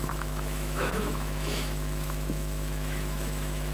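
Steady electrical mains hum from the microphone and sound system, with a few faint small clicks and a soft hiss about one and a half seconds in.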